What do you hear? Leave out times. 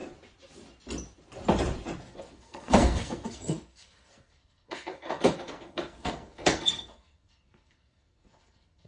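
A large metal shop door being shut and latched: a series of sudden metal bangs, clanks and scrapes.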